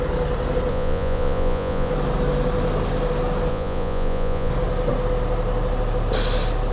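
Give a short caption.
Transit bus idling at a stop.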